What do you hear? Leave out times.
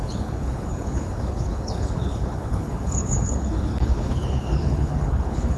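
Outdoor ambience: a steady low rumble, with faint, brief high bird chirps scattered through it.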